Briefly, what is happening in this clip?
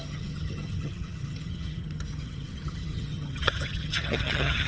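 Water sloshing against a bass boat's hull over a steady low hum, with a few short noisy rushes.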